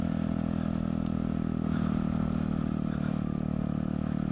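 Mutt Hilts 125's air-cooled single-cylinder engine running at a steady pace while the bike is ridden along a gravel and dirt track.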